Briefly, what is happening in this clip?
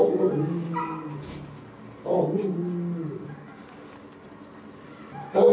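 Dog vocalising: a string of short, high whimpers.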